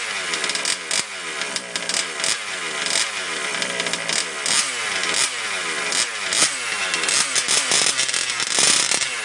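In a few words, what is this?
RC car engine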